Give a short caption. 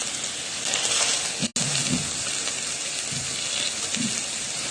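Wild boar meat sizzling on a hot griddle pan: a steady frying hiss with scattered crackles.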